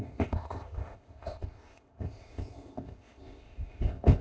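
Handling noise as the phone camera is grabbed and moved: a hoodie sleeve rubs and bumps against the microphone, giving a string of irregular knocks and scuffs, with a sharper pair of knocks near the end.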